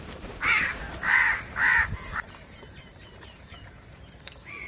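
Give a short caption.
House crows cawing.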